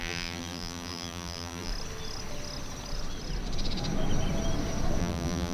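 An insect chirps in a steady high trill of about three pulses a second until about three and a half seconds in, with a few faint bird chirps. A low rushing noise grows louder from about one and a half seconds in.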